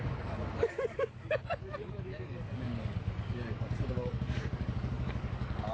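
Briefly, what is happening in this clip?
A motor vehicle engine running close by.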